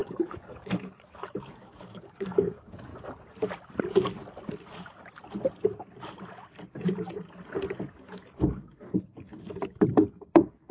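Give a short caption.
Water slapping and knocking against the hull of a small outrigger boat on open sea.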